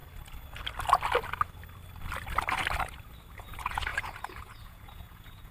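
Sand and small plastic toys rustling and scraping as hands dig through the load of a toy dump truck, in three short bouts: about half a second in, around two seconds in, and around three and a half seconds in.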